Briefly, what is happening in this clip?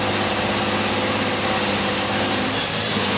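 Heavy 8x8 off-road trial truck's diesel engine working under load on a climb, held at steady high revs for long stretches.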